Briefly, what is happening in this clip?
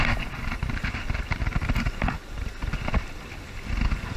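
Wind buffeting the microphone over the rush of choppy river water, with a few sharp knocks.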